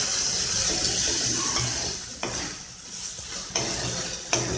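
Vegetables frying in oil and sauce in a non-stick kadhai, sizzling as they are stirred and tossed with a spatula. The spatula knocks lightly against the pan a few times, and the sizzle eases off over the second half.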